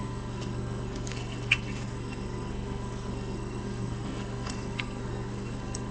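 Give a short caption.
Soft, faint chewing and small mouth clicks of someone eating a slice of pizza close to the microphone, over a steady low electrical hum.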